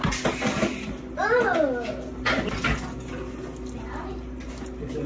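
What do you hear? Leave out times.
Sharp clicks and a short scrape of plastic serving utensils against plates while food is dished out.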